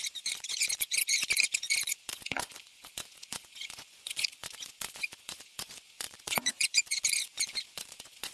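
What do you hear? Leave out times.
Click-type torque wrench ratcheting and clicking as the head-stud nuts on a small-block Ford cylinder head are tightened one after another: rapid, irregular metallic clicks throughout. Each sharper click of the wrench marks the set torque (the first 35 ft-lb step) being reached.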